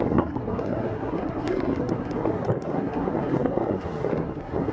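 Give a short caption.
Wind rushing over a bicycle-mounted camera's microphone while riding, mixed with tyre and road noise, with scattered sharp clicks from the mount over bumps.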